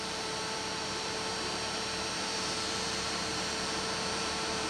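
Steady noise inside a vehicle: an even hiss with a constant humming tone.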